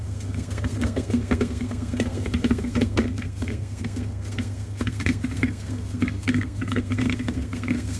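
Steady hum of kitchen machinery with many quick light clicks and taps of hands and utensils at work on a steel counter.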